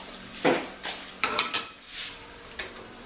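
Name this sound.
gas stove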